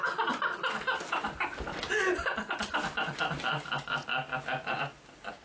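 A man laughing very loudly. It opens with a loud whoop just after the start, then runs on as a fast, even string of ha-ha-ha bursts, several a second, and stops near the end.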